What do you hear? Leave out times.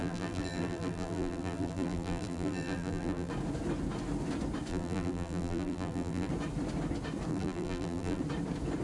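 Steam locomotive C.K. Holliday, a 4-4-0, running, heard from inside its cab, with steady clatter and steam hiss throughout.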